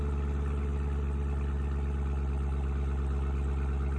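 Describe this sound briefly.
2014 Chevrolet Corvette Stingray's 6.2-litre LT1 V8 idling steadily and loudly after a cold start, its exhaust valves open through the quad tailpipes.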